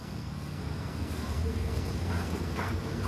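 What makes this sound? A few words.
vehicle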